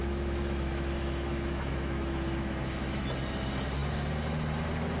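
All-terrain vehicle engine running steadily while driving, a constant low drone whose pitch shifts slightly about four seconds in.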